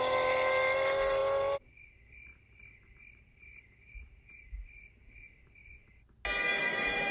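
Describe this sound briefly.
A sports car's engine running hard at high revs.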